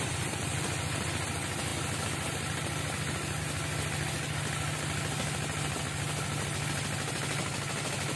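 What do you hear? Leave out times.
Sawmill engine running steadily with a fast, even pulse.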